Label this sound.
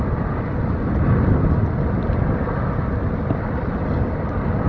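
horn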